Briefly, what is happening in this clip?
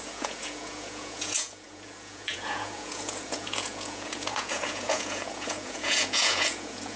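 Close-up eating sounds of raw fish-sauce-pickled blue swimmer crab: shell cracking and crackling as it is pulled apart by hand, with wet squishing as the meat is sucked and chewed.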